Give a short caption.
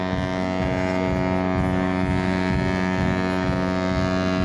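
Ship's horn sounding one long, steady blast for a ship launch, with wind buffeting the microphone.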